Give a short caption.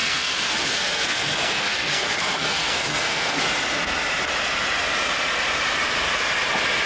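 Loud steady hiss of steam escaping from a 4-6-0T steam tank locomotive, venting at the cylinders.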